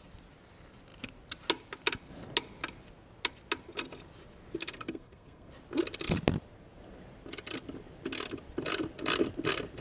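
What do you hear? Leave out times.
Ratchet spanner clicking as bolts are undone on a mini excavator's guard: a few scattered clicks.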